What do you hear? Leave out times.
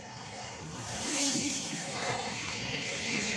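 Road noise of a moving car heard from inside the cabin.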